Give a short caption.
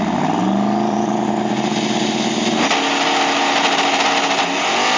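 Drag race car engine running and revving.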